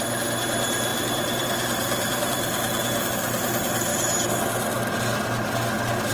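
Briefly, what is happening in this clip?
Ryobi 9-inch benchtop band saw running with a steady electric-motor hum while its blade cuts through plywood.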